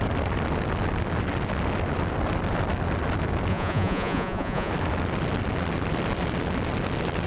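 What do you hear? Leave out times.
DJI Phantom 2 quadcopter's motors and propellers heard from the camera on board: a loud, steady buzzing hum with rushing air noise.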